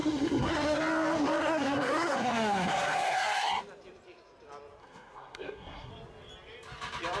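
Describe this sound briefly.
Racing car engines revving hard under acceleration, the pitch climbing and dropping with each gear change, one car after another with abrupt cuts between them.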